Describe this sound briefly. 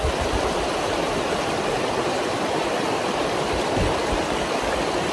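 Shallow mountain river rushing steadily over a rocky bed, a constant even wash of water.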